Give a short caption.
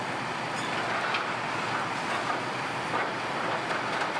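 Liebherr R974B HD-EW high-reach demolition excavator at work: its engine and hydraulics run steadily while the demolition tool breaks concrete, with scattered sharp knocks and cracks.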